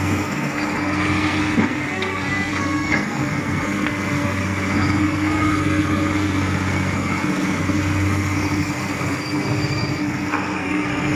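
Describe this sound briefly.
Komatsu long-reach hydraulic crawler excavator running steadily under load, diesel engine and hydraulics giving a constant drone with a high whine, while it digs and moves excavated soil.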